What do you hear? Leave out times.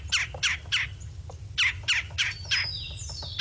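Recording of a red-bellied woodpecker calling.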